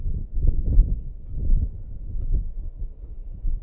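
Wind buffeting an action camera's microphone high up on an exposed jump platform: an uneven, gusting low rumble.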